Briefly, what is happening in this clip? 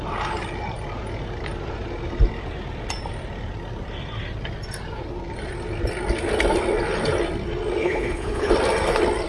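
Mountain bike rolling along a dirt singletrack.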